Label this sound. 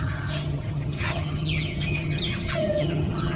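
bird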